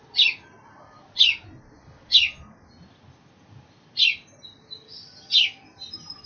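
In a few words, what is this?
bird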